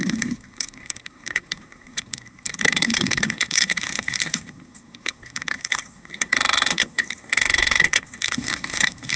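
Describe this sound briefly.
Irregular hammer blows on a wooden chair leg and a block clamped against it, each with a short ring, as a stuck glued leg joint is knocked at to drive it apart.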